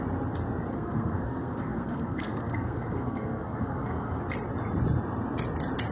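Scattered light clicks and taps from a hand handling a First Gear model garbage truck and its plastic toy wheelie carts, with a soft low thump a little after four and a half seconds in, over a steady background hiss.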